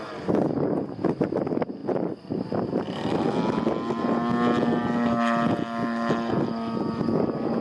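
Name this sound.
airplane engine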